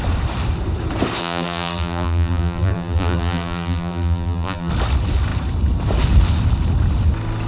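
Choppy lake waves slapping and splashing against the side of a small boat, several times over, with wind buffeting the microphone in a steady low rumble.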